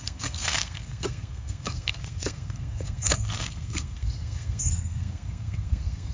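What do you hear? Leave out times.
A flat metal blade digging and scraping in loose soil, making irregular scrapes and crunches of dirt over a steady low rumble.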